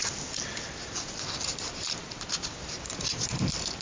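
Irregular faint clicks and light taps of small hard objects being handled, with a soft low thud about three and a half seconds in.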